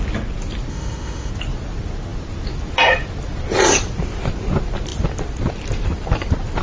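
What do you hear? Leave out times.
Close-miked chewing and wet mouth sounds of eating tender, fall-off-the-bone chicken in tomato sauce, with many small clicks and smacks.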